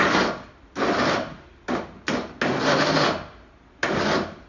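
Countertop blender pulsed in a series of short bursts, each under about a second, chopping orange slices with their peel in their soaking syrup. The short pulses keep the orange coarsely chopped for marmalade rather than fully puréed.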